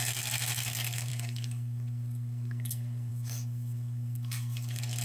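Vintage electric sewing machine stitching fast, stopping about a second in. After that only a steady low hum remains, with a few light clicks.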